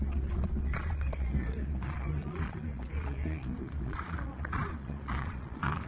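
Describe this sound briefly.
Horse cantering on a sand arena.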